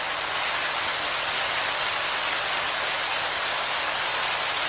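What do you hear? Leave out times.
Heavy shower of falling water splashing onto wet rock: a dense, even hiss that holds steady throughout.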